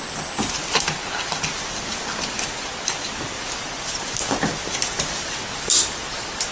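A kitten scrabbling and rolling on a shaggy carpet: scattered faint ticks and rustles of its claws and paws, with one sharp click about five and a half seconds in.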